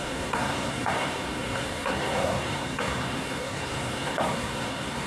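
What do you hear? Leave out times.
A spatula stirring and scraping onions, tomatoes, cashews and melon seeds frying in a nonstick pan, with irregular clacks of the spatula against the pan.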